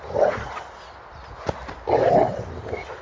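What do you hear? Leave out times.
Boxer dog growling in play with a ball held in its mouth, in four bursts.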